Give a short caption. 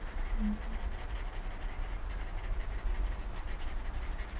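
A steady low rumble, with faint strokes of a drawing tool scratching on sketchbook paper.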